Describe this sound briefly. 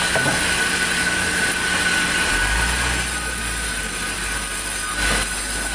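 Large vertical band saw cutting big timber: a steady high-pitched blade whine over the rasp of the blade in the wood. The low rumble swells and eases several times as the piece is pushed through.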